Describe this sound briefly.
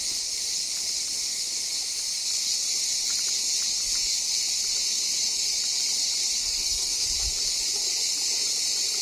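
A steady, high-pitched buzzing chorus of insects that never lets up.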